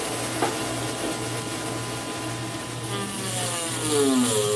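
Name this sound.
power tool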